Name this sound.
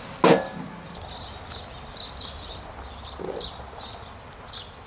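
pan and spoon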